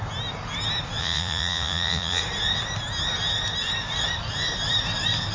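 A chorus of animal calls: many short chirps repeating rapidly and overlapping, high-pitched, over a steady low rumble.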